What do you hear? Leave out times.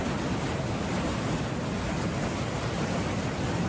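Trümmelbach Falls pouring through a narrow rock gorge.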